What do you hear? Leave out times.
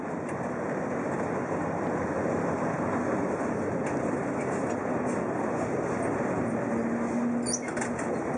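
Vintage electric tram running on street rails, heard from inside its wooden driver's cab: a steady rumble of the wheels and running gear with a faint motor hum that comes and goes.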